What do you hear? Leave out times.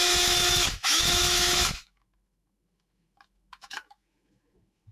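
Makita 18V cordless drill run in short trigger pulls: three quick blips.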